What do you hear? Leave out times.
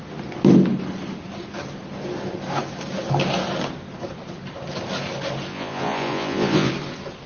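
Cardboard shipping box being handled and opened: a craft knife cutting the packing tape, the box knocked and shifted, and the flaps scraping open.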